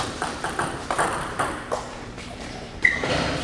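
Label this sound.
table tennis ball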